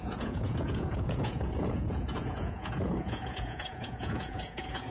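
Log-flume lift-hill conveyor belt carrying the boat up the incline: a steady low mechanical rumble with rapid, irregular clicking and clatter. A faint steady hum joins about halfway through.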